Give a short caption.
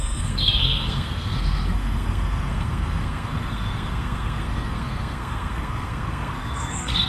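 Outdoor ambience.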